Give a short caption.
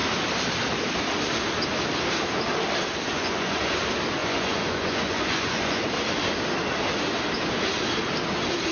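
Freight train of loaded tank cars rolling past close by: a steady noise of steel wheels on rail, with repeated clicking as the wheels cross rail joints.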